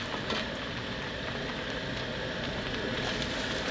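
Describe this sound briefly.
Diced meat frying in deep, bubbling oil in a carbon-steel wok: a steady sizzle, with a metal ladle stirring and clinking against the wok now and then.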